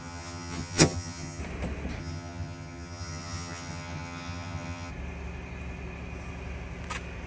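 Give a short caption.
Truck cab door being opened.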